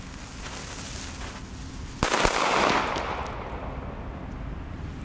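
Blackboxx Bella Bomba black-powder firecracker: its preburner fizzes and sputters for about two seconds, then it goes off with a sharp bang, a second crack right after, and echoes fading away.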